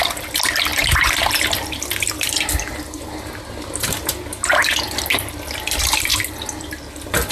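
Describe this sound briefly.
A hand sloshing and squeezing soaked dried fish in a bowl of water, with irregular splashes and drips.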